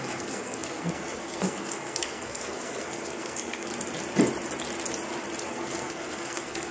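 Breaded chicken drumsticks frying in hot oil in a stainless steel pan: a steady sizzle with fine crackling, and one louder pop about four seconds in.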